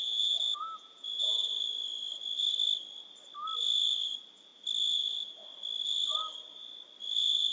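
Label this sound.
cricket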